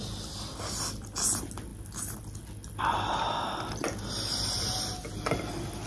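A person eating close to the microphone: chewing and breathing, with a longer hiss about three seconds in and a couple of sharp clicks.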